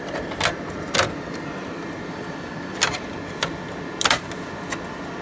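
Short, sharp clicks and knocks as a dual-port 10-gigabit network card is handled and worked into a server's PCIe riser slot, about eight of them spread irregularly, the loudest about four seconds in.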